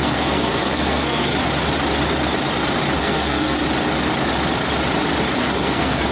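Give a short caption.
A bus's rear-mounted diesel engine idling with a steady, even hum, heard at the open engine bay.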